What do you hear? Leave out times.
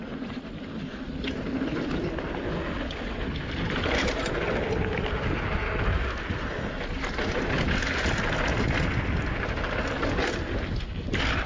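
Mountain bike descending a flow trail: tyres rolling steadily over the dirt, with wind rumbling on the microphone and a few sharp clicks and rattles from the bike.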